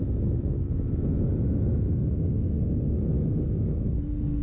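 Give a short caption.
A sport motorcycle's engine running at road speed under heavy wind rumble on the rider's microphone. The engine pitch falls and changes in steps several times as the bike slows for the curves.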